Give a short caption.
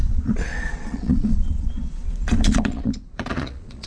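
Irregular clicks and knocks of hand tools and parts being handled in a personal watercraft's engine bay.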